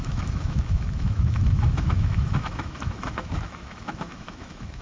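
Mountain bike rolling downhill over a loose stony track: a low wind rumble on the microphone with scattered clicks and rattles of the tyres on stones and the bike jolting. The rumble eases off about three and a half seconds in, then builds again near the end.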